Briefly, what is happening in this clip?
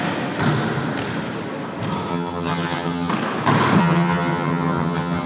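Volleyball being struck by players' hands and arms, sharp slaps that echo in the large gym.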